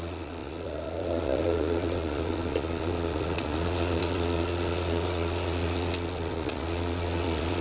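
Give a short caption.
Countertop blender blending a smoothie, in two runs.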